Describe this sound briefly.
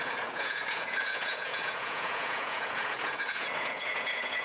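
Heavy anchor chain running out fast across a steel deck and over the side, a continuous rattling and clanking of links dragging on steel with high ringing scraping tones.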